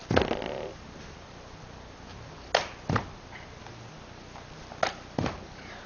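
Three pairs of sharp thumps, the two hits in each pair less than half a second apart: bare feet and hands landing on a grass lawn during acrobatic tricks.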